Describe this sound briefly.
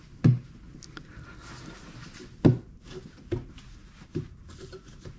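Handling knocks and rubbing as a metal concealed cabinet hinge is pressed and seated into its drilled cup hole in a wooden cabinet door, test-fitting it by hand. There are about five sharp knocks.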